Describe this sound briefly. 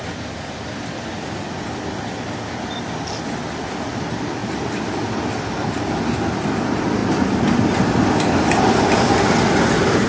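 Diesel locomotive running as it pulls into the platform, its engine growing steadily louder as it approaches and passes close by.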